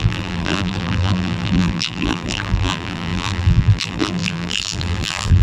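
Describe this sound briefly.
Raw bitter melon (ampalaya) being bitten and chewed close to a clip-on microphone: crisp crunches and wet chewing clicks.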